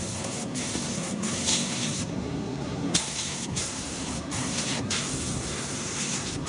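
Compressed-air gravity-feed spray gun hissing as it sprays paint onto a hydraulic bottle jack. The hiss stops for a moment about six times as the trigger is let go and pulled again.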